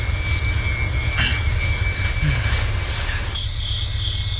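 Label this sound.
cricket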